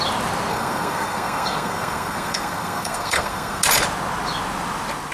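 A wooden door being shut, with one sharp knock a little before four seconds in and a few lighter clicks around it, over a steady background hiss that fades out at the end.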